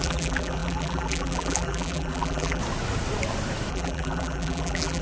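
Lake water trickling and lapping quietly around a kayak, a steady soft wash with a few small drips or ticks scattered through it.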